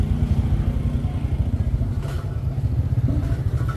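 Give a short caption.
A motorcycle engine idling steadily, a low even rumble.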